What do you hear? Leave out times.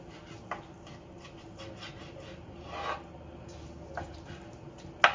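Metal spoon and tongs scraping and clacking against a cutting board as tender braised beef cheek is pulled apart. There are a few short scrapes and sharp clacks.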